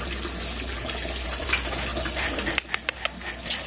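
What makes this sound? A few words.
water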